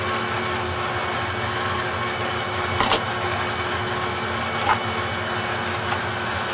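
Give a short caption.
Steady machinery hum of a research vessel, heard in its wet lab.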